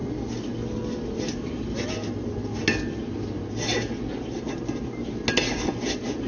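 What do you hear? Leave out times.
Silicone spatula spreading oil around a metal cake pan, scraping and knocking against the pan in short, irregular strokes.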